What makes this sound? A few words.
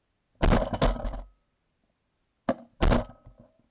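shotgun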